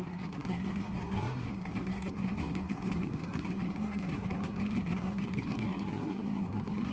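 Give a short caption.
Turbocharged square-body Chevrolet Silverado pickup's engine running at idle as the truck rolls slowly forward, a loud, steady note with no hard revving.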